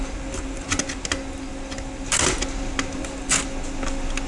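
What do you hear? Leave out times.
Hands handling plug-in connectors on a control circuit board: a scattered run of sharp plastic clicks and knocks.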